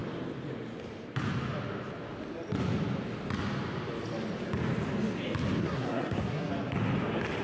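Basketball being dribbled on a sports hall floor: irregular sharp bounces about a second apart, over players' voices in the hall.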